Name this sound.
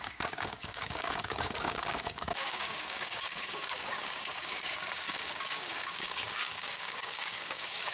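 catfish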